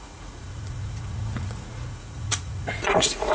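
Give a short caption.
Small glass bottle and wooden arrow pieces being handled on a wooden workbench: light clinking and rubbing.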